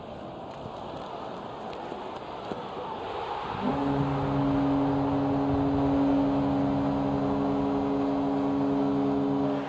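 NHL arena crowd cheering and growing louder as a goal is scored, then the arena goal horn sounds about four seconds in, one long steady blast over the cheering that stops abruptly near the end.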